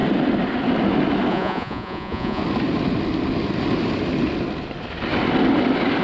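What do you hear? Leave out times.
Edges scraping and carving on firm groomed snow during a downhill run, with wind buffeting the microphone.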